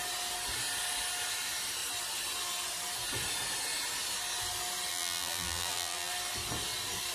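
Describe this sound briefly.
Corded electric hair clippers running steadily as the blades cut through about four weeks of short regrowth on a scalp.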